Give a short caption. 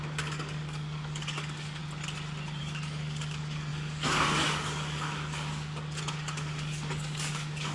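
Twin-shaft shredder running with a steady low drone while its cutters chew scrap, giving irregular bursts of crunching and clattering.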